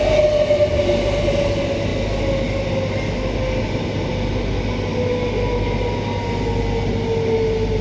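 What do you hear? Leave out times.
Queensland Rail EMU electric train running, heard from inside the passenger car: steady rail and running noise with a low hum.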